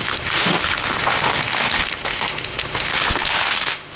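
Plastic shipping mailer crinkling and rustling with many irregular crackles as it is handled and pulled open.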